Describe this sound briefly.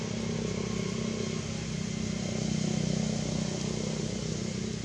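A motor engine running steadily, giving a low, even hum.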